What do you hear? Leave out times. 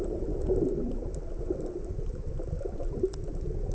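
Underwater sound through an action camera held beneath the sea surface: muffled gurgling and sloshing of seawater.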